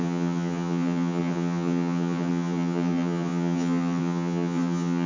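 Steady low mechanical hum with a faint hiss, with two faint light clicks about three and a half and four and a half seconds in.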